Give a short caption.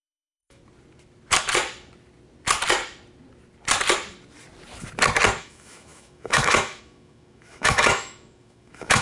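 Hatsan Vectis lever-action PCP air rifle being fired and cycled in quick succession.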